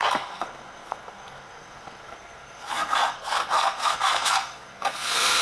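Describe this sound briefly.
A printed circuit board being scored and cut: several short runs of rapid scraping strokes.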